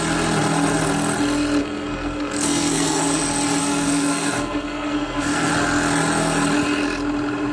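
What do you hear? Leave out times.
Wood lathe running with a steady motor hum while a narrow gouge cuts a spinning pen blank on a pen mandrel.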